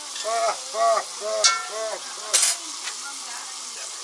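Sturgeon frying in a pan, with a steady sizzle. Over it come about five short calls in quick succession, each rising and falling in pitch, with a sharp click in the middle.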